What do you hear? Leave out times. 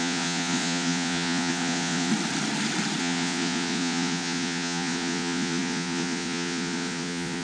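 Small forest stream rushing over rocks and little cascades.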